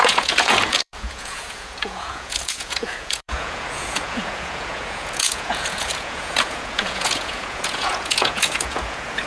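Knife cutting and splitting bamboo sticks: a quick run of sharp cracks and snaps, then single cracks every second or so.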